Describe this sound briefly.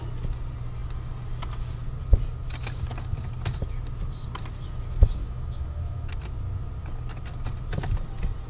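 Typing on a computer keyboard: irregular runs of key clicks over a steady low hum.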